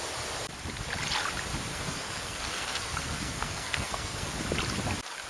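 Lakeshore ambience: wind rumbling on the microphone while small lake waves lap against the shore rocks with short splashes. The sound changes abruptly about half a second in and again near the end, where the shots change.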